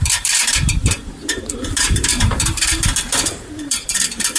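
Domestic pigeons cooing in short low calls, mixed with many brief scratchy clicks and rustles.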